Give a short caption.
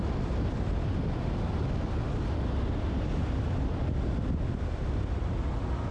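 Heavy wind noise buffeting the microphone on a moving Kawasaki KLR650 motorcycle, with the bike's single-cylinder engine running underneath at a steady pace.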